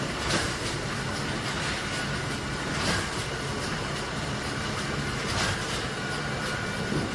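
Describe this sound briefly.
Automatic box sealing and wrapping machine running steadily.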